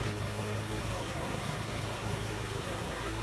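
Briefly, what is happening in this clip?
Engine of a fork-equipped lifting machine running at idle while it holds a load, a steady low hum that swells and eases several times.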